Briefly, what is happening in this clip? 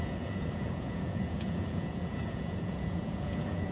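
Metra double-deck commuter train running through a railroad grade crossing with a steady rumble.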